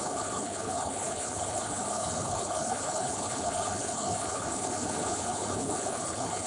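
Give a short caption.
Narrow-gauge steam tank locomotive standing in steam with a steady hiss while it is turned on a turntable.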